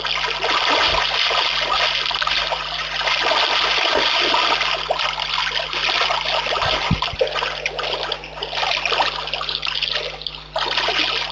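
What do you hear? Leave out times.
Brown bear cub splashing and sloshing about in a shallow muddy pond.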